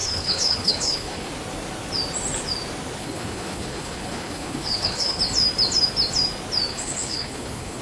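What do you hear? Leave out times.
A songbird singing short, high phrases of rapid notes, repeated many times with short pauses between them, over a steady outdoor background hiss.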